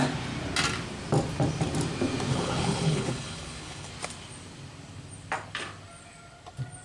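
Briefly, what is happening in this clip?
Scattered knocks and clinks of metal machine parts being handled inside a wooden shipping crate.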